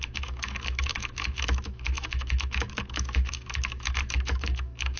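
Computer keyboard typing: a rapid, dense run of keystroke clicks over a low steady hum.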